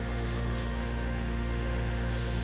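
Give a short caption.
A boat's motor running steadily, giving a constant low drone.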